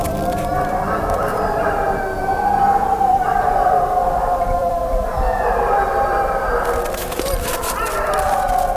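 A chorus of sled dogs howling, many long, wavering calls overlapping and sliding up and down in pitch, with a few sharp yips near the end.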